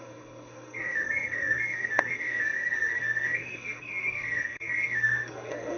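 Whistling: a single clear tone wandering up and down in small steps like a tune. It starts about half a second in and lasts about four and a half seconds, with a short click partway through.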